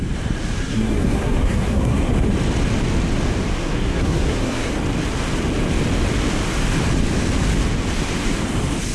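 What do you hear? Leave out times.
Wind buffeting the camera's microphone in flight under a tandem paraglider: a loud, steady rushing noise, heaviest in the low end, that swells and eases slightly.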